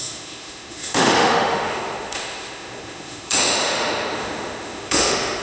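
Steel throwing knives striking wooden target blocks three times, each a sharp hit with a long echo, the middle one the loudest. Light ringing metallic pings come shortly before the first hit and near the end.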